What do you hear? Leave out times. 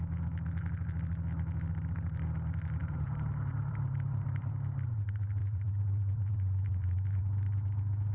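Motorcycle engine running under way, heard from the handlebars.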